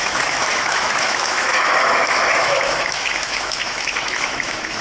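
Audience applauding, the clapping at its fullest about one and a half seconds in and then thinning out.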